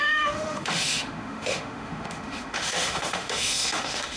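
A cat gives one short meow at the start, followed by a few scattered clicks and knocks of dishes.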